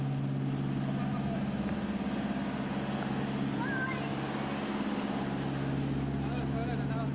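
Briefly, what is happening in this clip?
A steady low mechanical hum from a vehicle or street machinery, with faint voices over it.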